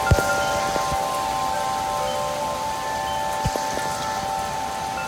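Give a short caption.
Metal tube wind chimes ringing in the wind, several notes held together and slowly fading.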